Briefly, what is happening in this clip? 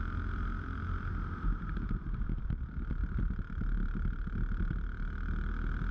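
Racing kart's engine running hard on board, its pitch climbing and falling over and over as it accelerates and eases off around the track, with a few brief sharp drops when the throttle is lifted.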